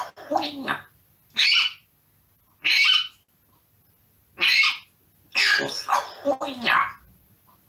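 An African grey parrot giving short, sharp calls roughly every second or two, then a run of garbled, speech-like chatter near the end.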